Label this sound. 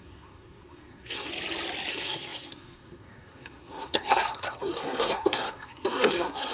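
water pouring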